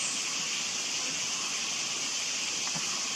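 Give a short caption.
Steady high-pitched hiss of forest background, with a few scattered sharp clicks.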